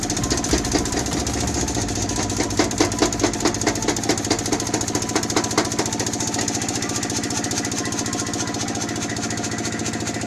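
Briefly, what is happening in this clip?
Mechanical power hammer forging red-hot metal.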